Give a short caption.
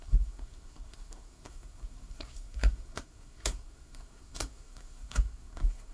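Football trading cards being thumbed off a stack and dealt onto piles.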